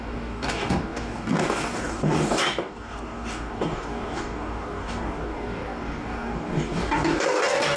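Metal pots, pans and lids clattering and knocking together as they are handled and lifted in a plastic storage tote. The clatter comes in two bouts: one about half a second in, and a busier one from about six and a half seconds in to the end.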